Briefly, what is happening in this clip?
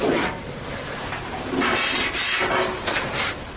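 Marker scratching across a rusty sheet-steel inner fender panel in irregular short strokes as a cut line is drawn, with a hand rubbing over the rough metal.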